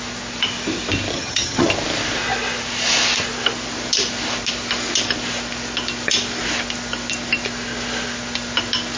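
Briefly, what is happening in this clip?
Irregular light clicks and ticks as a lathe carriage is moved along the bed, with a dial indicator riding on top of an alignment bar. A steady low hum runs underneath.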